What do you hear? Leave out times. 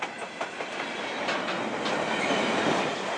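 Freight train cars rolling past close by: a steady rumble and rattle of steel wheels on rail, with runs of clickety-clack as wheels cross rail joints.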